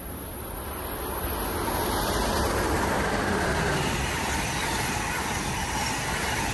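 Amtrak ACS-64 electric locomotive and Amfleet coaches passing: a rushing rumble of wheels on rail that rises to its loudest as the locomotive goes by about three seconds in, then holds steady as the coaches roll past.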